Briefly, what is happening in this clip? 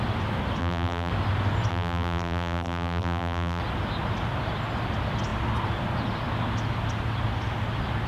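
Steady outdoor background noise with a low hum of distant road traffic.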